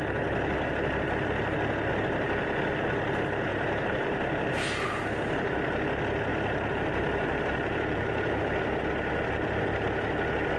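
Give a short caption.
Diesel engine of a long-hood semi tractor running as it slowly pulls a livestock trailer past.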